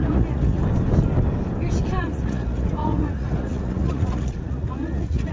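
Wind buffeting the microphone on an open boat, a steady low rumble, with short snatches of a woman's voice breaking in now and then.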